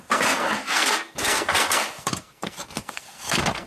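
A hard plastic storage tote being handled and opened: a run of clattering and scraping with a few sharp plastic clicks.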